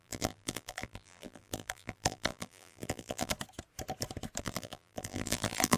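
Typing on a computer keyboard: quick, irregular keystrokes, most tightly packed about four and a half seconds in.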